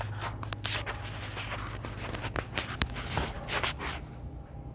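Footsteps and scuffs of a person walking, with several short sharp taps at irregular intervals, most of them in the second half.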